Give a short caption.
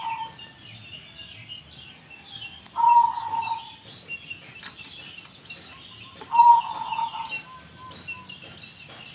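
Zebra dove (perkutut) cooing.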